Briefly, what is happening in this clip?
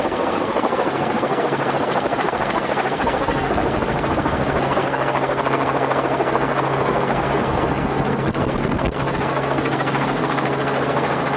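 Camera helicopter's rotor and engine running steadily in flight, with a constant rushing and chopping. A low steady hum runs through the first two-thirds and fades, leaving a deeper rumble.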